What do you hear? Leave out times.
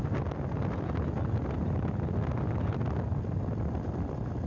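Wind buffeting the microphone of a moving vehicle, a steady rushing noise with the engine and tyre noise underneath.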